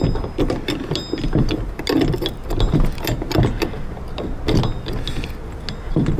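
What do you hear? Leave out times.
Steel wrench clicking and clinking against the top nut of a coilover as the nut is tightened down.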